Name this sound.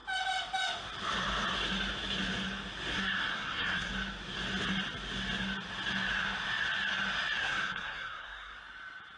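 train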